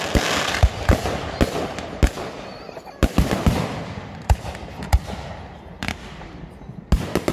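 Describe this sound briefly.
Aerial fireworks display: shells bursting in quick succession, sharp bangs over a continuous rushing hiss.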